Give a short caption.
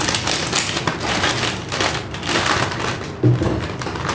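Metallised plastic snack packet crinkling and crackling irregularly in the hands as it is torn open.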